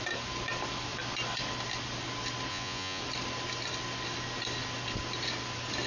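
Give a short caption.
Scattered light metallic clicks and taps from the side cover of a Singer 20U industrial sewing machine as its retaining screw is loosened by hand and the cover is worked free.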